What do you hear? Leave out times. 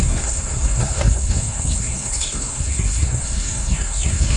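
A steady high-pitched insect drone with a low rumble underneath, and scattered short bird chirps throughout.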